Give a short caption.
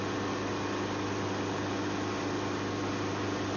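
Helicopter in flight heard from inside the cabin: a loud, steady drone of rotor and engine with a strong low hum and several steady tones above it, unchanging throughout.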